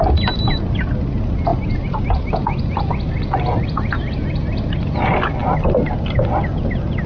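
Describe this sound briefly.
Many short bird calls over a steady low rumble.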